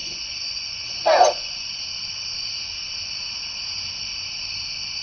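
Steady, high-pitched chorus of night insects, with one short, louder sound about a second in.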